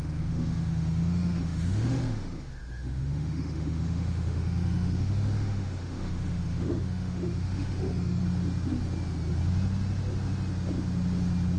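Jeep Wrangler Rubicon engine running at low revs while crawling up a rocky trail, its note dipping briefly about two seconds in and then picking up again. Scattered light knocks of the tyres and chassis over rocks, and a faint high whine over the engine.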